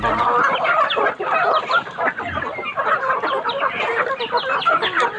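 A flock of young free-range chickens feeding together: a dense chorus of many overlapping clucks and short chirps.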